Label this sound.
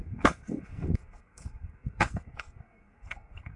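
bamboo sticks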